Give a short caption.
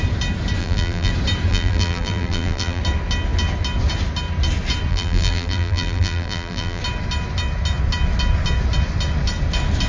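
Freight cars of a Union Pacific manifest train rolling past with a low, steady rumble, while the crossing's mechanical warning bell rings in rapid, even strokes the whole time.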